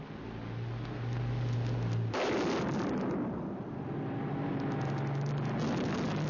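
Battle sounds: a loud explosion about two and a half seconds in, its rumble lasting several seconds, then a rapid run of gunfire near the end, over the steady low drone of an armoured vehicle's engine.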